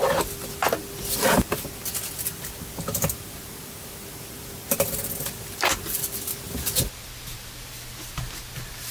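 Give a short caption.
Homemade glue pressure roller being rolled back and forth under hand pressure over a sheet-zinc countertop, spreading glue beneath the zinc, with a run of small clicks, knocks and rattles.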